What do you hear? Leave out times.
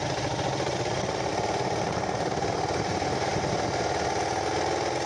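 Kawasaki KLR650's single-cylinder engine running while riding, its note rising and falling as the revs change, over steady wind and road noise.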